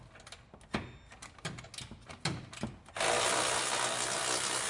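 A few light clicks and taps as a cordless ratchet is fitted onto a nut, then about three seconds in the ratchet's motor runs steadily for about three seconds, spinning the nut off its bolt.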